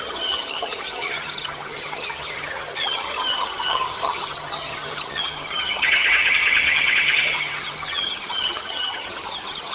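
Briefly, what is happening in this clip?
Rainforest ambience of many birds calling and chirping.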